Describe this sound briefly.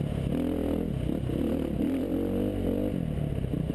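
Dirt bike engine running and revving up and down over rough, rocky trail, with frequent knocks and clatter from the bike.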